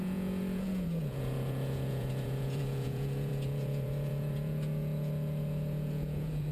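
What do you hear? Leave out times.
Race engine of a 1972 Porsche 914 IMSA widebody (2270 cc), heard from inside the stripped cockpit, running hard under load.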